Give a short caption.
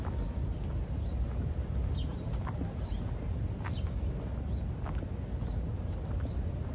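A steady, high-pitched insect drone fills the summer woods, over a low rumble and scattered light taps from walking along a paved path.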